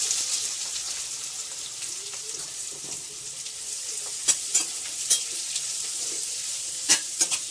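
Sliced onions sizzling in hot oil in a stainless-steel wok. The sizzle is loudest as they go in, then settles to a steady frying hiss as a spatula stirs them, with a few sharp scrapes and taps of the spatula against the pan about halfway through and after.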